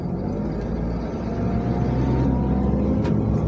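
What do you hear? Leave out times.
Car engine and road noise heard from inside the cabin as the car pulls away in traffic.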